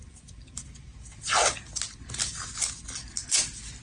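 Washi tape being peeled from its roll and torn by hand, with faint crackles and a soft peel sound about one and a half seconds in. A single sharp click comes near the end.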